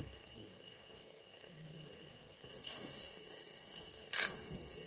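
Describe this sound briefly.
Steady, shrill chorus of insects droning without a break.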